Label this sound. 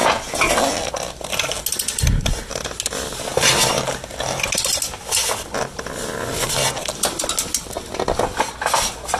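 ratchet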